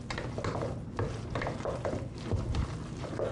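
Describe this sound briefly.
Wooden spoon stirring and folding bread cubes with apple, celery and raisins in a stainless steel pan, with uneven knocks and scrapes of the spoon against the metal.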